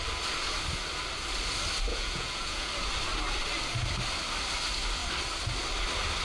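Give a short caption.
Water from a fire hose spraying and splashing onto charred debris, a steady rushing hiss with splatter and a few knocks, as the burned remains are cooled down.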